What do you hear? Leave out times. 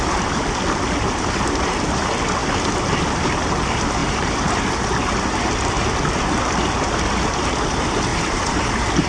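Shallow stream water running steadily over rocks, a continuous even rush and trickle.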